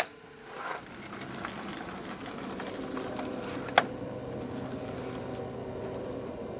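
A door latch clicking as a door is unlatched and pulled open, with the sharpest click just under half a second in. A steady mechanical hum then comes up and holds, with one more sharp click about three and a half seconds in.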